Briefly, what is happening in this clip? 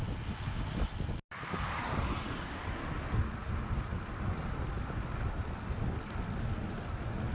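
Wind rushing over the microphone of a camera riding on a road bike at speed, with tyre noise on asphalt.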